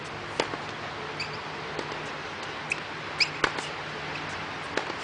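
Tennis ball struck by a racket and bouncing on a hard court: a few sharp pops spaced a second or more apart, two close together around the middle. Short high squeaks come between the hits.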